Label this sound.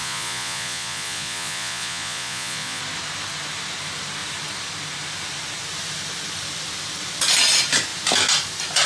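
frying oil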